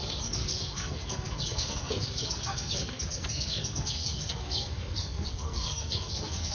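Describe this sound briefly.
Small birds chirping, many short high calls overlapping throughout, over a steady low background rumble.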